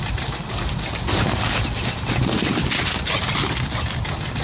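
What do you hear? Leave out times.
Bull terrier puppy snuffling with its nose to the ground and moving about on artificial turf: scattered short sniffs, scuffs and patters at a modest level.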